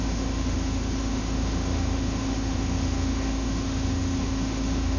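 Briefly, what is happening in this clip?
Running CNC machines being tended by a robot arm, giving a steady industrial hum with a constant low tone.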